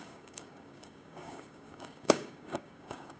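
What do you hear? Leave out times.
Scissors snipping and scraping along packing tape on a cardboard shipping box.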